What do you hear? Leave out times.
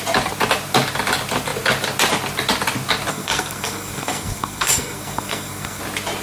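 Typing on a computer keyboard: irregular runs of key clicks with a few sharper, louder strokes, over a steady low hum.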